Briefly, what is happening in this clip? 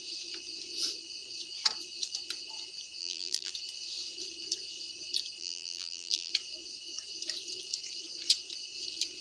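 Steady night chorus of crickets and other insects, with scattered light clicks and taps from people eating by hand from metal bowls.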